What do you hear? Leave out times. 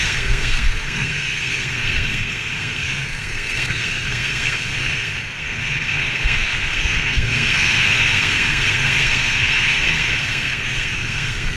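Skis sliding and scraping over tracked, chopped-up snow during a downhill run, a steady hiss that swells and eases, with a low rumble of wind on the microphone.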